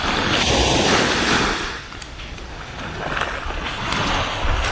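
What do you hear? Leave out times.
Small waves breaking and washing up a sandy beach.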